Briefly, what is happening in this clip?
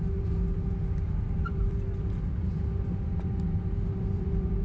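Airbus A319 cabin noise as the airliner rolls along the ground after landing: a steady low rumble with a steady hum over it.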